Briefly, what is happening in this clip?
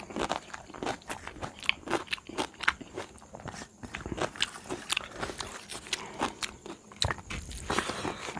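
A person chewing a mouthful of rice and stuffed okra, a busy run of short crunches and wet clicks. Fingers mix rice on a steel plate between mouthfuls.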